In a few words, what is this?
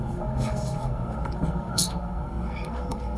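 perfume spray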